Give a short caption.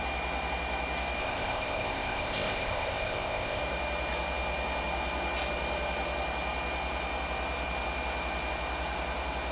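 Wood lathe running at high speed with a steady whine, spinning an acrylic pen blank on its mandrel for the final dry polish.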